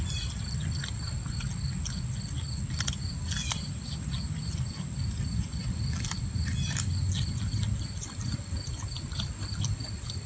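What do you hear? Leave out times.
Groundhog gnawing a raw carrot.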